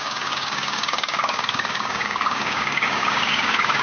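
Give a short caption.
Light turbine helicopter landing on a helipad: steady rotor chop and turbine whine with a rushing hiss of rotor wash, growing a little louder as it settles.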